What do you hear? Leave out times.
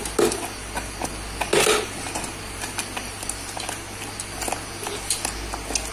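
Steel spoon clinking and tapping against a steel pot as salt is stirred into thick cracked-wheat porridge.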